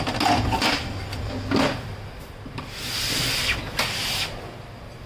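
Plastic clicks and knocks as the covers and tray of an HP LaserJet Pro MFP M26 printer are pushed shut, the sharpest about half a second in and just after one and a half seconds in. This is followed by a scraping rub with one more knock, about a second and a half long, as the printer is slid and turned around on its mat on the floor.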